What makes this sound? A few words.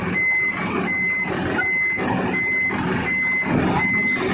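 reversing alarm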